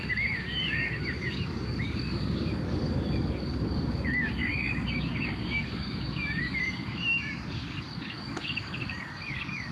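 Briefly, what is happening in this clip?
Small birds chirping on and off in short twittering phrases over a steady low rushing background, with a faint steady high whine throughout.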